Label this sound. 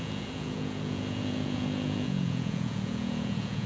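vehicle engine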